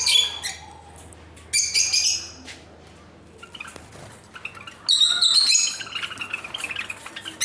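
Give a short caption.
Peach-faced lovebirds calling: loud, shrill screeching chirps in repeated bursts.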